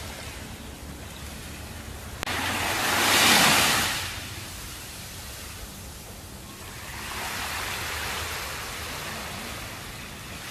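Small waves washing in on a sandy beach: a hiss of surf that swells and fades, loudest about two and a half to three and a half seconds in, with a gentler wash a few seconds later.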